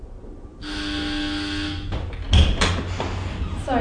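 A door opening: a steady buzzing tone for about a second, then two sharp clunks about a third of a second apart.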